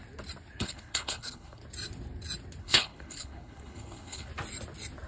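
Knife blade scraping singed hair off a moose nose on a wooden board: a run of short, irregular scrapes and ticks, with one louder stroke about three seconds in.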